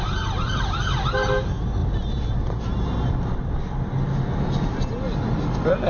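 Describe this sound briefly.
Emergency vehicle siren heard from inside a car over low engine and road rumble.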